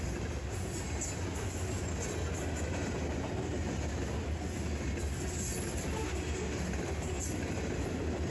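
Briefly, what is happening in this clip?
Covered hopper cars of a CSX freight train rolling past, their steel wheels rumbling and clattering on the rails, with brief high squeals now and then.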